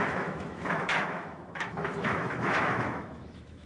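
A fish thrashing in a shallow basin of water, making a run of about five loud splashes over three seconds and then settling.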